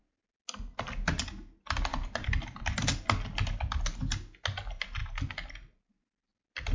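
Typing on a computer keyboard: fast runs of keystroke clicks, with a short pause about a second in and another near the end.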